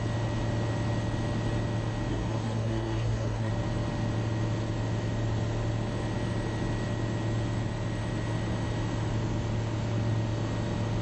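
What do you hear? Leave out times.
Aeroprakt A-22LS Foxbat light aircraft's piston engine and propeller heard from inside the cabin in steady flight: a constant, even drone with a strong low hum and no change in power.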